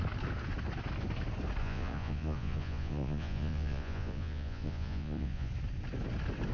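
Wind buffeting the microphone of a mountain biker's point-of-view camera during a fast descent on a dry dirt singletrack, with the tyres rolling over loose dirt and stones and the bike rattling.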